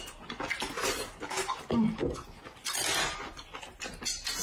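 People eating noodle soup: short hissing slurps of noodles and broth, with chewing and a few light clicks of chopsticks against the bowls.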